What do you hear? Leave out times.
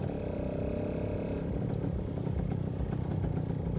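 Yamaha SS motorcycle engine running steadily while being ridden, with continuous road and wind noise.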